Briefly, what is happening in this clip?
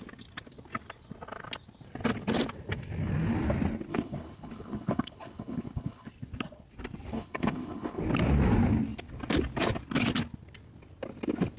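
Metal hand tools and parts clinking, knocking and scraping by hand in a car engine bay, as irregular sharp clicks with a couple of longer scraping stretches.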